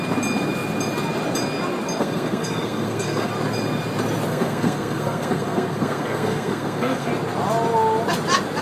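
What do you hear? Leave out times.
Small amusement-park train running along its track.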